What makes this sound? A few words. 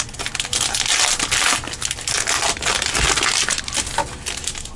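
foil wrapper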